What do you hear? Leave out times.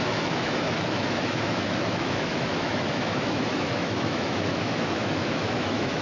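Rushing water of a rocky jungle stream and its cascades, a loud steady wash of noise.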